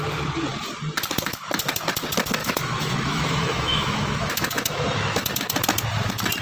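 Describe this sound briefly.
Pneumatic upholstery staple gun firing in quick runs of sharp shots as fabric is stapled to a sofa's wooden frame, over a steady low hum.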